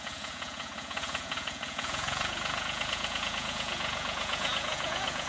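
Vehicle engine running with a steady, fast beat, growing louder about one and a half seconds in.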